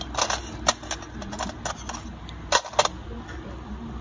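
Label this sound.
nail tools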